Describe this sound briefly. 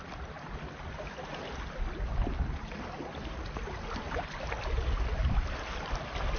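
Seaside ambience on a rock breakwater: water lapping and gurgling among the stones.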